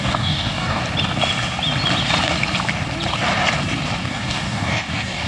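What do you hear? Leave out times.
A herd of wild boar feeding: repeated grunting.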